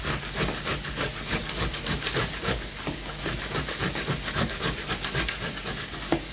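Fresh tomatoes grated on a stainless-steel box grater: rhythmic wet rasping strokes, about three a second, which stop near the end with a single knock.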